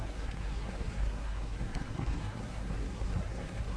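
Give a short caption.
Falcon 9 first stage's nine Merlin 1D rocket engines firing during ascent: a steady, unbroken low rumble, with first-stage propulsion running nominally.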